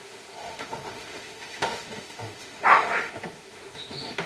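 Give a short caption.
A swan being handled to have its cut wing feathers pulled: scattered rustles and small knocks.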